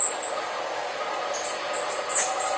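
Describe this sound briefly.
White-throated tinamou singing.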